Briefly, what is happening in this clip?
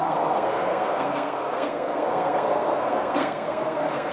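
Corded immersion blender puréeing pumpkin soup in a stainless steel pot: the motor whines up to speed.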